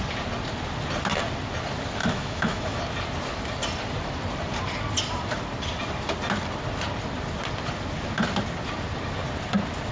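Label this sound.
rain drips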